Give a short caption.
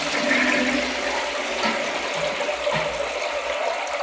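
Newly fitted ceramic toilet flushing.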